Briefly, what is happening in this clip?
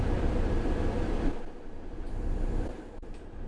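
Inside a single-deck bus.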